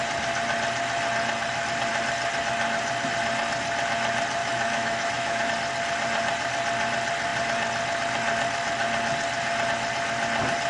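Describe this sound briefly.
Milling machine running steadily, its spinning cutter cutting teeth into a brass contrate wheel blank: an even mechanical whir with one constant tone.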